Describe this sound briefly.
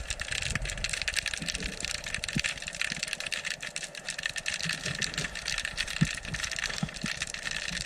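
Underwater recording: a steady mechanical hum of many even tones carried through the water.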